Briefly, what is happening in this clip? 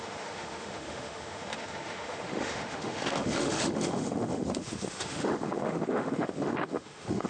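Strong sandstorm wind buffeting the microphone in gusts.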